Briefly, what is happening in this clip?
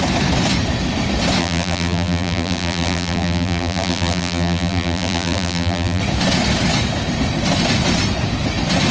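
Covered grain hopper cars of a freight train rolling past, a steady rumble of steel wheels on rail with a regular clickety-clack as the wheels cross rail joints.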